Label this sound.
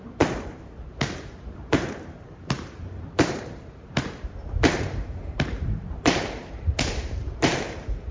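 whip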